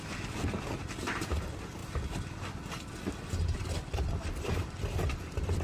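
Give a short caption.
Roof tear-off work: irregular knocking and scraping from roofers prying up old shingles, over a steady low engine-like rumble.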